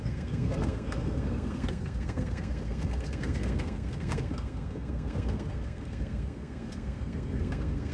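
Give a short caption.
A vehicle driving along a rough dirt road.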